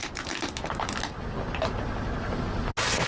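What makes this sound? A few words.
plastic toys crushing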